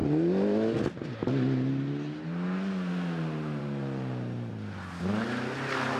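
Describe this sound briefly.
Rally car engines revving hard, their pitch climbing and falling again and again through gear changes, as several cars pass one after another.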